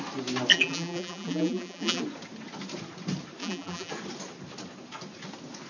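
Scattered clicks of students typing on small tablet keyboards, over a low background murmur, with a brief high squeak about half a second in.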